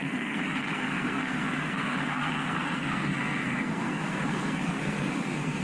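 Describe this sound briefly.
OO gauge model steam locomotive, a BR Standard Class 5, and its train of cattle wagons running past on model track: a steady rumble of wheels on rail with motor whirr, a little louder as the locomotive goes by.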